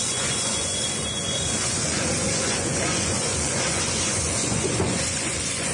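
Steady loud hissing of spray and steam from the burning motorcycle as it is doused.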